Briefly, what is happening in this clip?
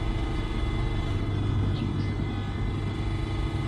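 Steady low hum with faint steady high tones above it and no distinct events.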